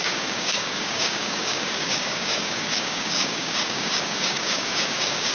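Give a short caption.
HP Envy 100 inkjet printer starting a print job, heard very faintly.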